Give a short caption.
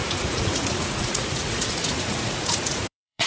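Rain falling steadily, a dense patter of drops.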